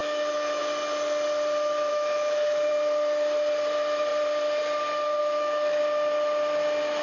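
Four-spindle CNC wood router running, its spindle spinning at speed: a steady high whine over a strong hiss.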